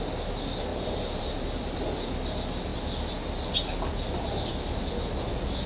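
Insect chirping in the background: a steady high trill at one pitch, with a single light click a little under four seconds in.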